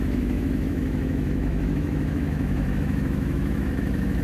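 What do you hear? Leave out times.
Engine of a 1981 Moto Martin motorcycle running just after its first start in seven years, freshly serviced with cleaned carburettors.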